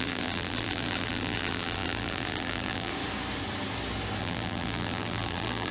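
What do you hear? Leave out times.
Janilink portable carpet extractor running steadily with a motor hum, while its wand sprays and sucks cleaning water through the carpet. Each pass is a long loud hiss that starts with a sharp click of the trigger valve.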